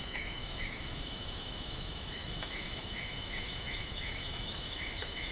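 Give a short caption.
Night forest insect chorus of crickets and katydids: a steady, dense high-pitched trilling.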